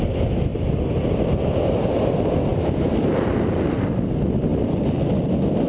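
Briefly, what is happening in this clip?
Steady wind rushing over the microphone of a body-mounted camera during a fast speedriding descent on skis.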